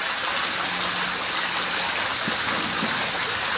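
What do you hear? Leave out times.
Steady rushing and splashing of a small waterfall pouring into a pool, an even hiss without a break.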